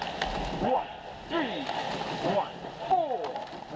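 Shouted calls, short and repeated, over the rush and splash of water from a racing rowing boat's oars.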